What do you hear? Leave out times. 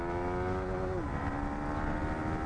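Yamaha MT-15's single-cylinder engine pulling away and accelerating.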